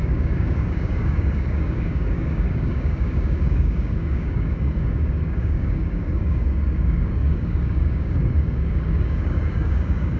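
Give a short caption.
Road and engine noise heard inside a moving vehicle's cabin: a steady low rumble that swells a little now and then.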